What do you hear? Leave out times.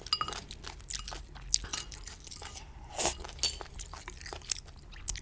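Close-miked mukbang eating of rice noodles in spicy soup: chewing and slurping, with frequent sharp clicks of chopsticks and a spoon against the bowl.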